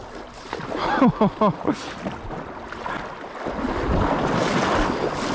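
Wind buffeting the microphone over rushing river water, swelling into a steady rush in the second half. A few short pitched cries, rising and falling, come about half a second in.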